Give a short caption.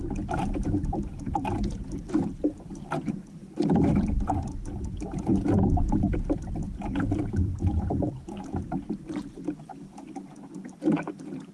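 Water slapping and knocking against the hull and outriggers of a small outrigger canoe, with many irregular clicks and knocks.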